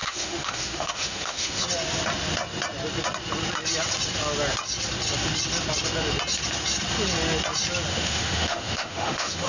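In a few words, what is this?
wok stir-frying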